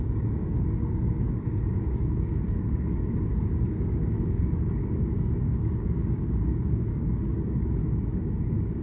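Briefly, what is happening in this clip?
Steady, loud cabin noise of a jet airliner, engines and rushing air heard from inside the cabin, as the plane descends on approach with its flaps extended.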